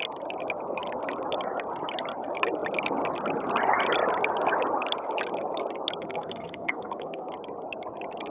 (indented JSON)
{
  "title": "nám. Dr. Václava Holého, Praha, Česko - Stream 02",
  "date": "2019-05-17 10:50:00",
  "description": "Hydrophone recording of the Rokytka river. The recording became a part of the sound installation \"Stream\" at the festival M3 - Art in Space in Prague, 2019",
  "latitude": "50.11",
  "longitude": "14.47",
  "altitude": "186",
  "timezone": "GMT+1"
}